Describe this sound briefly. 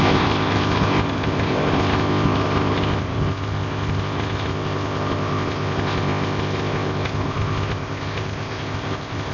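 Fire truck engine running steadily at a constant speed, a loud, even drone.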